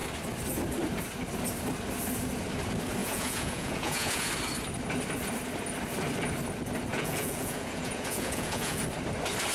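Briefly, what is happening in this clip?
Passenger train running at speed, heard from an open coach window: a steady rumble with wheels clicking over rail joints.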